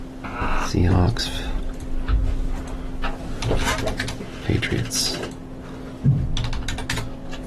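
Typing on a computer keyboard: scattered key clicks in short irregular clusters.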